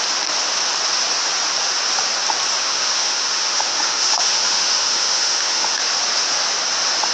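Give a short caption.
A wooden stick stirring glue and paint for slime in a clear plastic tub: a few sharp knocks of the stick against the tub, about four in all.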